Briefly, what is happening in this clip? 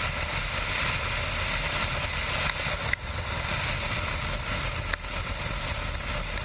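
BMW F650GS Dakar's single-cylinder engine running steadily at highway speed, mixed with steady wind rush on the bike-mounted microphone.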